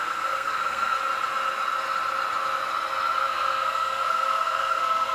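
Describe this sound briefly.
Model train running along the layout track: a steady whir with a constant high whine.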